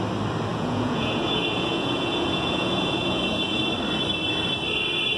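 Steady din of road traffic, with a long high-pitched tone that starts about half a second in and holds for several seconds.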